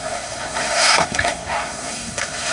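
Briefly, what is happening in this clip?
Sheets of cardstock rustling and sliding as they are shifted into place on a plastic scoring board, in a few short scrapes.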